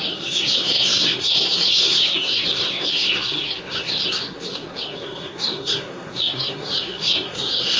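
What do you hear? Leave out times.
A flock of sparrows chirping and chattering all at once, a dense continuous chorus of short high chirps.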